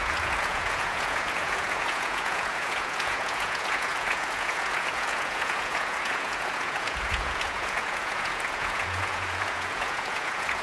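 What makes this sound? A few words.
applause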